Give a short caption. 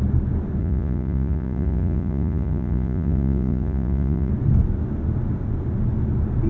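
Cabin noise inside a 2024 Dodge Hornet R/T driving in electric mode with the gas engine off: a steady low tyre roar and wind noise, with the tyres going over bumps.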